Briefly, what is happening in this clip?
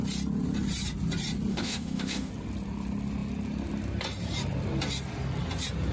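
Metal spatulas scraping, chopping and turning fried rice on a flat stainless-steel griddle.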